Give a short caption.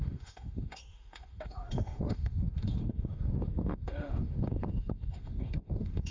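Wind buffeting the microphone with a gusty low rumble, with brief fragments of voices and a few sharp clicks and clinks.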